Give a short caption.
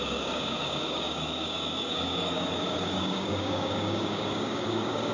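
Siemens Class 350 Desiro electric multiple unit moving past along the platform.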